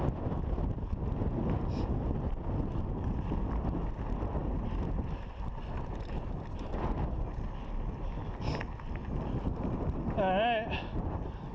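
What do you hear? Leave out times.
Wind buffeting the camera microphone and mountain-bike tyres rolling over a dirt road make a steady rumble, with occasional faint clicks.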